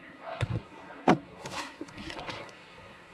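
A sharp knock about a second in, among softer bumps and rustling from someone moving about and handling things in a cramped space, with a brief voice just before it.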